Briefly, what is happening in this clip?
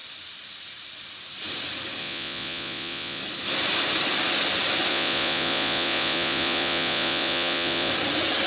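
Air-powered solvent spray gun hissing as it blasts diesel fuel onto an engine's cylinder head to wash away grime.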